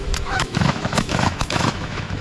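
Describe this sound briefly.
A flock of Canada geese honking overhead while several shotguns fire a string of about a dozen sharp shots, scattered irregularly.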